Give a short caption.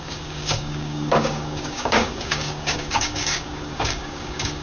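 Scattered clicks, taps and scraping from a stick being worked down inside a PVC pipe float to push expanding flotation foam into the voids, with a low hum that comes and goes.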